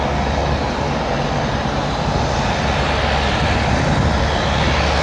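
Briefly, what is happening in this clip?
Saab 340's twin turboprop engines and propellers running as the aircraft taxis, a steady drone with a low hum.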